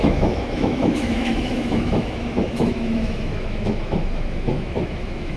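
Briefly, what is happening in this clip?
A London Underground 1972 Stock train of the Bakerloo line pulls into the platform and brakes to a stop. Its wheels clatter and click over the rail joints, with a whine from the train beneath.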